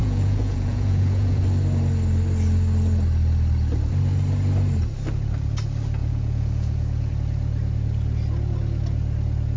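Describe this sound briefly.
Sherp all-terrain vehicle's diesel engine running under load while driving.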